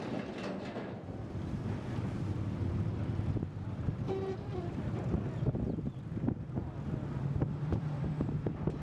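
Matatu minibus on the move: engine running with road and wind noise, and rattling knocks through the second half. A short horn toot about four seconds in.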